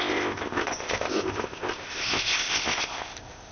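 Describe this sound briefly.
Zipper of a padded coated-fabric carrying case being pulled open in two long runs around its edge, with small clicks of handling between them.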